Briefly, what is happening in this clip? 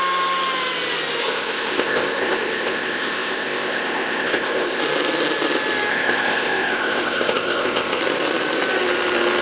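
Makita XCU03 36-volt brushless cordless chainsaw cutting through a tree stump. A steady electric-motor whine with chain-and-wood noise, its pitch sagging and recovering as the bar is pressed into the cut.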